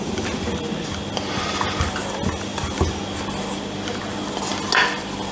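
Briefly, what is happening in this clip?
Metal camping cook pot and gas canister knocking and clinking on a worktop as a cloth bag is pulled off them.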